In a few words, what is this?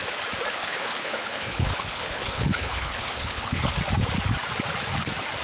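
stream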